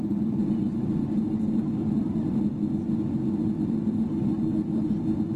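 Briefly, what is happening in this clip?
Steady cabin drone of a Boeing 777-300ER in flight, heard inside the cabin beside the wing: the GE90 engines and the airflow over the fuselage make an even low rumble with no change.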